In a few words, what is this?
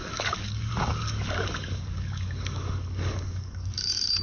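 fishing reel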